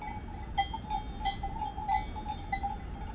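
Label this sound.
cowbell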